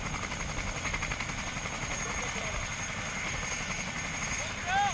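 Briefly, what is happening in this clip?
A CH-47 Chinook tandem-rotor helicopter hovers close overhead.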